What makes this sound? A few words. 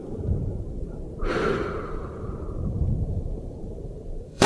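rifle shot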